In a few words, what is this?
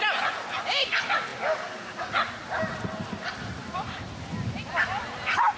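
dog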